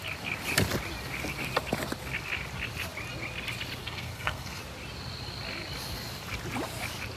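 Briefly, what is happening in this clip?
Frogs calling faintly in rapid pulsed trains from the pond.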